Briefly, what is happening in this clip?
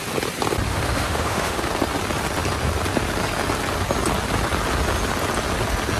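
Heavy rain falling steadily on a nylon dome tent, grass and trees.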